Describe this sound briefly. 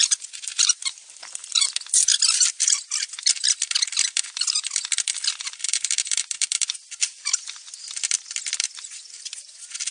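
A hand wrench clicking and scraping on a shock absorber's mounting nut.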